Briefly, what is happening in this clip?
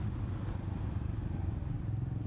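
Street traffic: a motor vehicle's engine running steadily close by, over a hiss of road noise.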